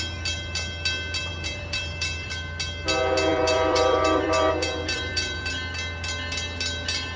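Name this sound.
train horn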